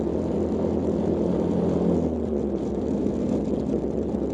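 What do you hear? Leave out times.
Kawasaki KLX125's single-cylinder four-stroke engine running as the bike is ridden.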